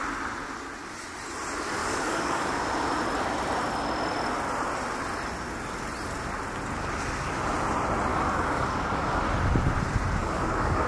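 Outdoor wind on the microphone: a steady rush of noise that gusts louder, with a low buffeting rumble, near the end.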